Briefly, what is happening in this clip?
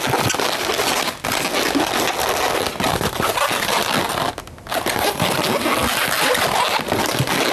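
Red 260 latex twisting balloon being twisted and looped by hand: a continuous dense rubbing noise of latex against latex and fingers, broken by a few brief pauses.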